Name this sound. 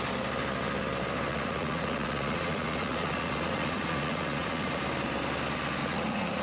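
snowblower engine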